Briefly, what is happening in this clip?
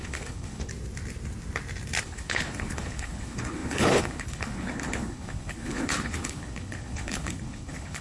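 Wood campfire burning.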